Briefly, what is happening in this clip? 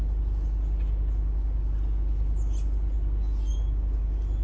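Steady low rumble of roadside traffic, with a few short, faint bird calls now and then.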